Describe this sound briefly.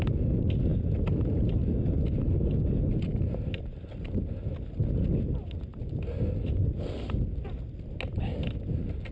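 Cross-country skis sliding over a thin layer of snow, with a steady rhythm of sharp clicks from the ski poles planting, under a constant low rumble of movement and wind on the camera's microphone.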